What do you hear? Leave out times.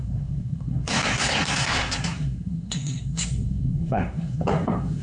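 Acid poured from a glass bottle into a glass graduated cylinder.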